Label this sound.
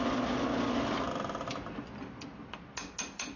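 drill press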